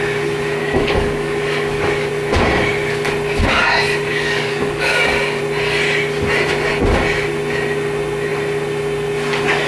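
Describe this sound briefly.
Burpees on a carpeted floor: a few dull thuds and shuffles as hands and bare feet land.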